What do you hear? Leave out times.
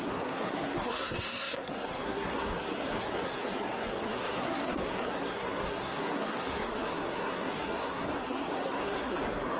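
River water running steadily in a continuous rushing hiss.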